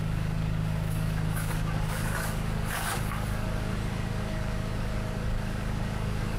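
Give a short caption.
Steady low hum of an engine running at constant speed.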